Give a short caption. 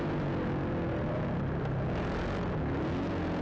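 250 cc motocross bike engine heard on board at racing speed, loud, its pitch rising and falling again and again as the throttle is opened and rolled off through the turns.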